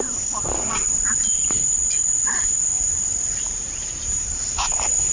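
Insects chirring in one steady, high-pitched buzz, with a few faint soft rustles.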